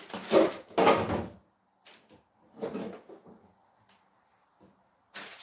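Kitchen cupboards and drawers being opened, rummaged through and shut, a series of knocks and rattles, the loudest about half a second in.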